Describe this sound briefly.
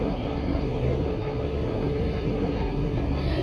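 NABI 416.15 transit bus heard from inside the passenger cabin while under way: steady engine and road rumble.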